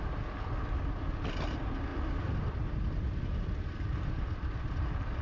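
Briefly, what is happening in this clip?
Steady rush of wind on the microphone and tyre noise from a moving electric bike.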